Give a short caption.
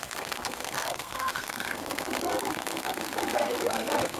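Several distant voices calling and chattering over one another across a football pitch: girls' youth players and sideline spectators during play, with scattered faint clicks.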